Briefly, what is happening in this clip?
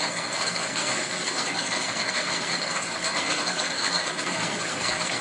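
Steady faint hiss of background room noise, with a few faint ticks.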